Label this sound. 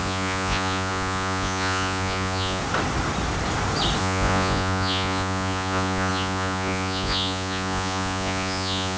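bird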